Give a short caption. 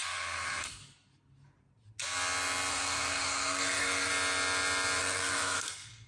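Wahl Magic Clip cordless hair clippers switched on and off in four short bursts.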